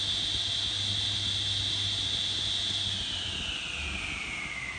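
12-inch table saw with a scoring blade, driven by an induction motor, running free with no wood at a steady high whine. About three seconds in the whine begins to fall in pitch and fade as the blade spins down.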